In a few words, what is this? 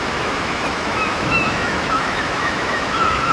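cygnet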